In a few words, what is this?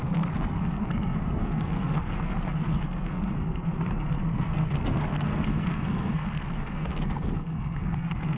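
wind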